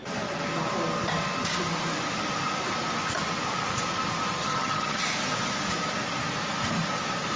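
Blower wheel welding machine in a workshop: a steady hiss with a faint high whine, broken by about six sharp metallic clicks and knocks as a steel ring is loaded into the machine.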